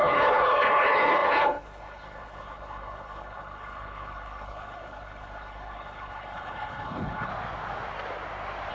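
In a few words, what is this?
diesel locomotive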